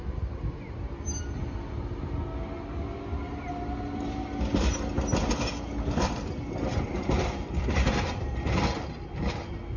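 Electric streetcar pulling away and passing close by: a faint whine rises in pitch as it gathers speed, then from about halfway its wheels clack repeatedly over the rail joints and crossings of a track junction.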